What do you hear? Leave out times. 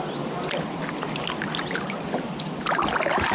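Kayak paddling.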